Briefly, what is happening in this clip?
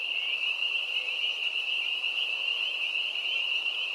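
A steady, high-pitched chorus of many small calling animals.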